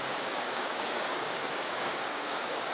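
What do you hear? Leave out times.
Mountain waterfall pouring down a rock face: a steady, even rush of falling water.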